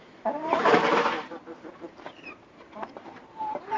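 Domestic hens clucking, with one louder, harsher squawk about a second in and a few short clucks near the end.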